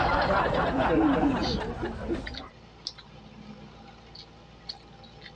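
A boy's tearful, sobbing voice, loud and dense, cutting off abruptly about two and a half seconds in. After that come faint lip smacks and a few small clicks of people chewing and eating with their hands.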